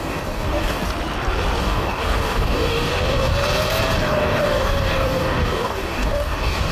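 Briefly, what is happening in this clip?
Motorbike engine running while riding off-road, its pitch rising and falling with the throttle, over a low rumble of wind and rough ground with a few sharp knocks.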